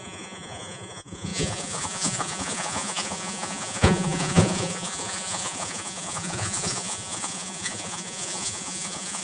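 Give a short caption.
Pot of pork-bone and vegetable soup bubbling steadily, with occasional clinks and knocks of a metal spoon against the pot as it is stirred.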